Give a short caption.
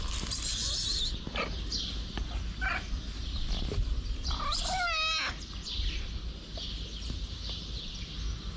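Stray cats meowing on and off, about half a dozen short, wavering meows spread through, over a steady low rumble.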